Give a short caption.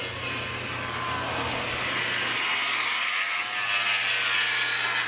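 Table saw ripping wooden planks: a steady motor hum under the loud noise of the blade cutting, its whine rising and falling as the wood is fed through.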